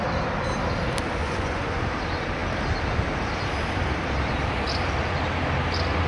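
Steady outdoor town background: a low rumble of distant traffic under an even hiss, with two faint short chirps near the end.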